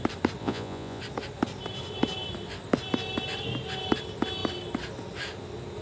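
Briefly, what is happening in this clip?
Graphite pencil scratching faintly on textured paper in many short drawing strokes.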